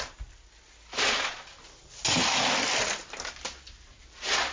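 Ice cubes clattering in rushes as they are scooped up with a metal scoop and poured into the hopper of a shaved-ice machine, three times.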